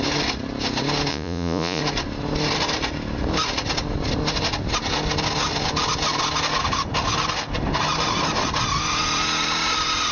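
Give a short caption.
Suzuki RF600 motorcycle engine in an off-road buggy, driven over a rough, wet grass track, its revs rising and falling as the throttle is worked. Jolts and ride noise from the bumpy ground are mixed in.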